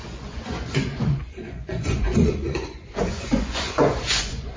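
Scattered knocks and handling sounds of hands working a fiberglass boat console against its metal mounting rail.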